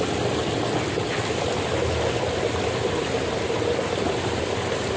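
Shallow stream water trickling and running steadily.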